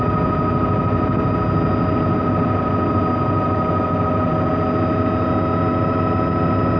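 Steady helicopter noise heard from on board: a constant whine over an even rushing drone.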